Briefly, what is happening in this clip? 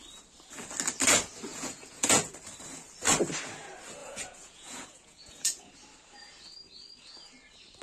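White woven plastic feed sack rustling and crackling as it is handled and cut open with a knife.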